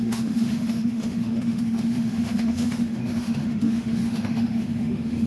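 Cabin noise inside a Class 345 Elizabeth line train: a steady low hum of unchanging pitch over a constant rumble, with a few faint clicks.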